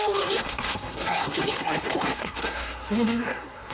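Bow saw cutting through a birch log in quick strokes that stop about three seconds in, with voices talking over the sawing.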